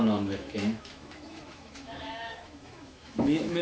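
Spoken dialogue that breaks off after about a second. In the quieter pause a faint, wavering, high-pitched call sounds briefly, and speech resumes near the end.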